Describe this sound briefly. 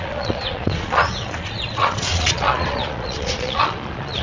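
Chickens clucking and calling repeatedly in short calls, some falling in pitch.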